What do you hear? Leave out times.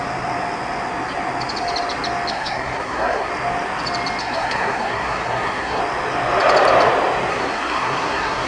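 Trackside sound of a train running at a distance.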